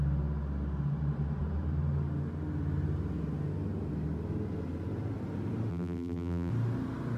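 Engine of a motor launch running steadily underway, a low drone whose pitch shifts slightly partway through.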